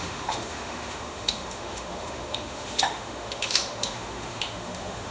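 Soft scattered clicks and light crinkles of small candy wrappers and sweets being handled at a table.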